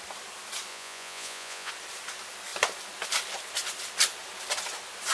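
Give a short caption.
Footsteps on hard ground.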